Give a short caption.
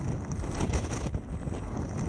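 Airflow buffeting a camera microphone during flight under an open parachute canopy: a steady, loud wind rush with a few brief gusts.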